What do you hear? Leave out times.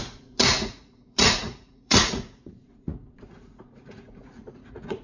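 Sharp cracks and knocks from the plastic snap clips of a Suncast Aquawinder hose reel housing being pried loose with a flat metal pry bar.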